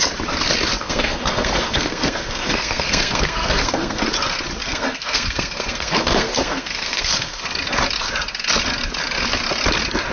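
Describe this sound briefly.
Mountain bike riding over a rough trail: rolling tyre noise with a low rumble and many irregular knocks and rattles from the bike.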